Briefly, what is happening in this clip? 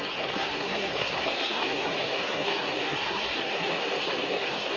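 Small rocky mountain stream rushing steadily over stones.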